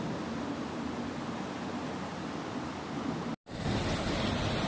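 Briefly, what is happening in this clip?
Floodwater rushing down a street as a muddy torrent, a steady dense rush of water.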